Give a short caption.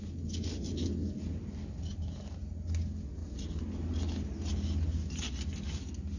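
Hand sickle cutting through leafy stems and grass close to the ground.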